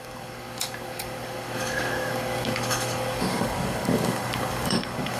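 Small metallic clicks and clatter of lock-picking tools and a deadbolt lock cylinder being handled in a bench vise, with a sharp click about half a second in and a louder one near the end, over a faint steady hum.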